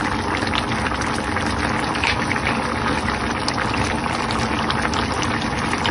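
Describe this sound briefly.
Seafood paella simmering in a frying pan, the fish-stock broth bubbling steadily around the rice.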